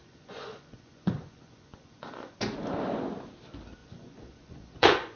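Footsteps and a sliding glass door being rolled open, with a sharp click before it and one loud, sharp knock a little after four and a half seconds in.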